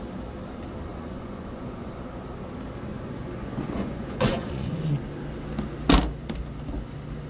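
Galley cabinet doors and a pull-out wire basket rack being slid and shut: a few light clicks and two sharp knocks, about four and five and a half seconds in, the second the loudest, over a steady low hum.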